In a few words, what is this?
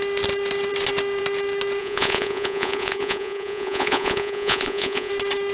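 workbench handling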